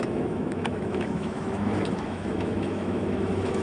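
Bus engine and road noise heard from inside the passenger cabin: a steady drone with a held engine hum and scattered light rattles.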